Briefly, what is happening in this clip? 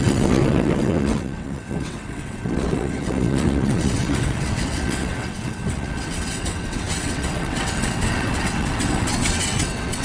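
Freight train's tank cars and covered hopper cars rolling past: a steady rumble and rattle of steel wheels on the rails.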